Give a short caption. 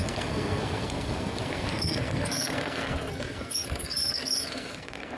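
Mountain bike descending a rough dirt trail at race speed: tyres rolling over dirt and rock, the bike rattling, and frequent knocks from impacts.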